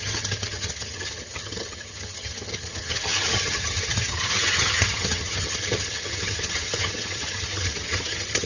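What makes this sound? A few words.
frying fish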